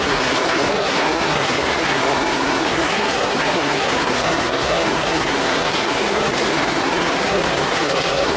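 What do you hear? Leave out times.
Steady rain falling.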